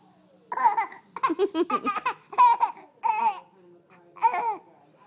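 Baby boy giggling and laughing in a string of short high-pitched peals, about five bouts with brief breaths between them.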